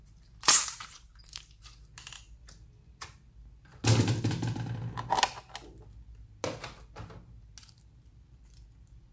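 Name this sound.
pen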